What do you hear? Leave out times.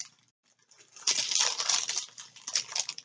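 Small plastic bags of resin diamond-painting drills being handled: crinkling plastic and the drills shifting and rattling inside, in several bursts with silent gaps between.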